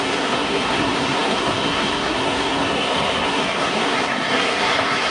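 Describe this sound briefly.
Continuous peanut frying line running: steady machine noise from its drive motors and stainless-steel mesh conveyor belt, with a faint steady whine.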